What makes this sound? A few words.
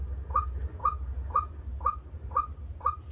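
waterhen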